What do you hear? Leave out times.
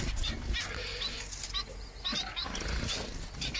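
Small aviary finches chirping.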